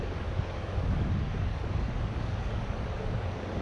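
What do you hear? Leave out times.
Steady rushing of water pouring through a spillway.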